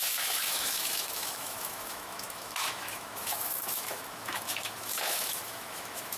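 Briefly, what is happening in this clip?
Kodachi short swords cutting through water-filled plastic jugs: several sharp cracks of the blades through the plastic. After the first two, water gushes and splashes out.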